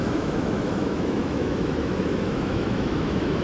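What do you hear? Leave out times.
Steady rushing noise of wind on the microphone, with no distinct events.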